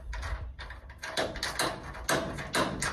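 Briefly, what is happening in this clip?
A wooden cage frame and its wire mesh being handled and fitted by hand.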